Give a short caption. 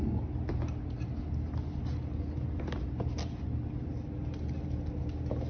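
Morkie puppies' paws pattering and scuffling on newspaper and a blanket, with scattered light clicks, over a steady low hum.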